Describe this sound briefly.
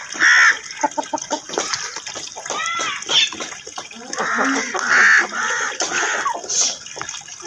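Alexandrine parakeet calling in short squawks and chattering notes, some bending in pitch, in scattered bouts.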